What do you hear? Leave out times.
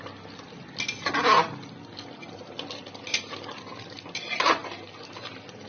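A spatula stirring chicken pieces in thick masala inside an open pressure cooker, scraping and knocking against the pot's side in about half a dozen separate strokes at irregular intervals.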